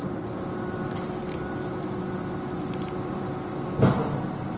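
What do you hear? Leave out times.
Steady engine drone with several held low tones, as of a running motor vehicle.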